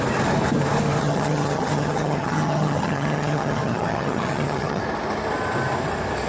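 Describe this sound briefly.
Cummins N14 diesel of a Freightliner FLD semi truck running at low speed as the rig rolls slowly past close by, pulling a loaded flatbed trailer, with a few short sharp ticks over the steady engine sound.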